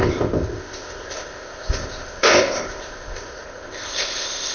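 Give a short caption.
Kitchen handling sounds: scattered knocks and clatter of a spoon and dishes.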